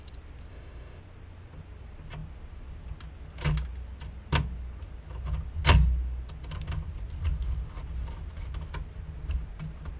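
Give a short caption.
Irregular light clicks and taps of a screwdriver working a screw into a monitor's sheet-metal back panel.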